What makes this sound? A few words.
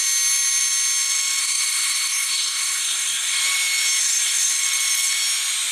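router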